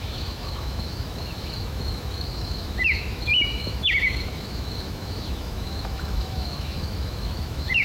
Soundscapes > Nature
Single robin? Singing on top of the tree next door 06/19/2024
nature, birdsong, bird, rural